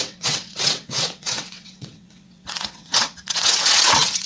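Handheld vegetable shredder scraping crisp shreds off a head of white cabbage in regular strokes, about three a second, stopping a little under two seconds in. After a few clicks there is a knock on the cutting board, with crinkly rustling near the end.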